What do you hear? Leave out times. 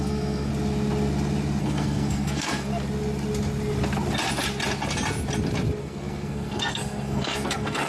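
Kubota mini excavator's diesel engine running steadily under working load while it clears forest, with frequent sharp knocks and cracks scattered throughout.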